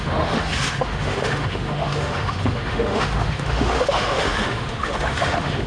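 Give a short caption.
Shallow floodwater sloshing and splashing around a person wading through it, with irregular knocks and splashes as wooden planks are shifted.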